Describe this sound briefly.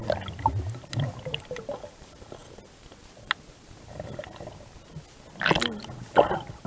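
Muffled underwater gurgling and knocks, picked up by a camera underwater.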